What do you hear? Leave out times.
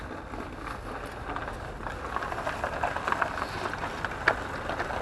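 Vacuum sewage tanker truck pulling up close, its engine running and growing steadily louder, with scattered small clicks over it.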